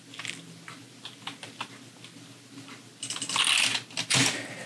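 Light clicking of a computer keyboard and mouse at a desk, with a short rustling hiss about three and a half seconds in and a sharp knock just after it.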